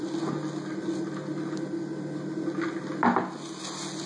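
Plastic shopping bag rustling and crinkling as it is handled, with a sharp crackle about three seconds in and another near the end, over a steady low hum.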